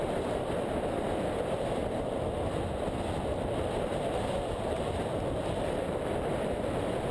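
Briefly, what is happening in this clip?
Steady rush of airflow over a hang glider's wing-mounted camera microphone in flight: a constant loud wind noise that does not change.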